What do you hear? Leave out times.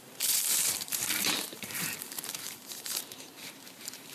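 Plastic shopping bag crinkling and rustling in irregular bursts as small die-cast toy cars are handled and turned about on it.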